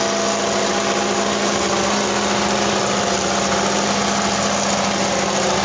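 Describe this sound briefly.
Mercedes-Benz W196's 2.5-litre straight-eight engine warming up at a steady idle.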